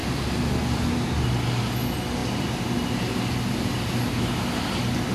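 A double-deck electric suburban train standing at the platform, its onboard equipment giving a steady low hum.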